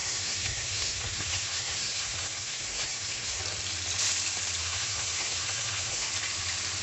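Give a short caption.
Rohu fish pieces frying in hot oil in a metal kadai, a loud steady sizzle, with a spatula scraping and clicking against the pan as the pieces are turned and lifted.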